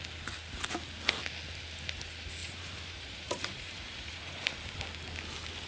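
Campfire coals crackling: a steady hiss with scattered sharp pops, the loudest about a second in.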